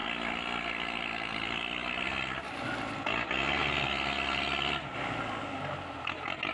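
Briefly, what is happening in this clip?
Belarus tractor's diesel engine labouring while it pulls a trolley heavily loaded with sugarcane, its note rising and falling several times as the revs change.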